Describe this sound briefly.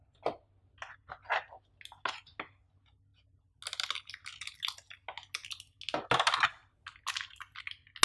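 Cardboard box and clear plastic packaging handled by hand during an unboxing: scattered taps, clicks and scrapes of cardboard and a plastic tray.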